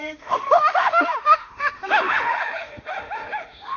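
Several people laughing and snickering, with a few words mixed in.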